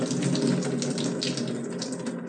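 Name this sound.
draining water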